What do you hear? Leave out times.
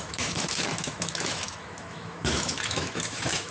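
Aluminium foil crinkling and crackling in quick, irregular bursts as hands pull open and crumple a foil packet.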